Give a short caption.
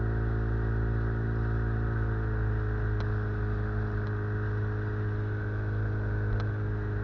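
Outboard motor running steadily, driving an inflatable boat.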